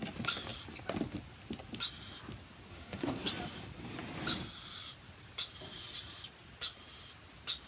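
A lorikeet giving a run of short, harsh, high-pitched hissing calls, about one a second, with faint rustling between them.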